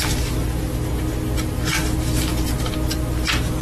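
Low steady hum with three faint, sharp clicks about a second and a half apart.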